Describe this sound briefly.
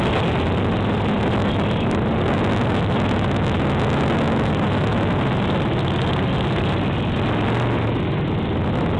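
Harley-Davidson V-twin motorcycle engine running at road speed, heard from the saddle with heavy wind noise on the microphone; its pitch rises and falls several times with the throttle.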